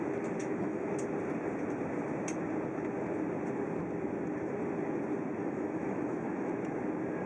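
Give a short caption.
Steady cabin noise inside an Airbus A320 on its approach: twin turbofan engine hum and rushing airflow, heard from a window seat beside the engine.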